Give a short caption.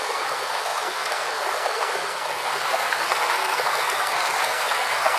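Steady rushing water, like a stream or cascade.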